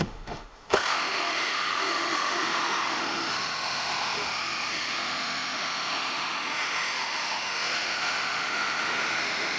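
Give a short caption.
Cordless jigsaw cutting a straight line through the van's sheet-metal roof. A few knocks come first.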